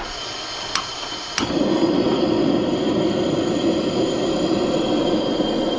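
Gas camp stove burner being lit: the gas hisses as the knob is opened, a lighter clicks three times, and on the third click, about one and a half seconds in, the burner catches and then burns with a steady rushing roar.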